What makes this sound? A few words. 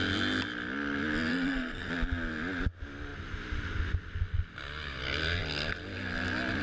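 dirt bike engine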